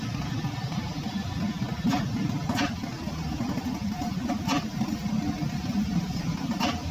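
Thick, creamy bilo-bilo (glutinous rice balls in coconut milk) simmering in a pot: bubbles burst with a handful of sharp pops, one every second or two, over a steady low rumble.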